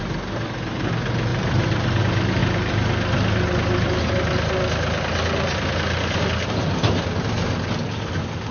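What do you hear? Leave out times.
Road traffic on a bridge.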